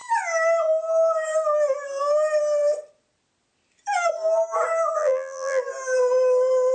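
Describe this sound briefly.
Labradoodle howling.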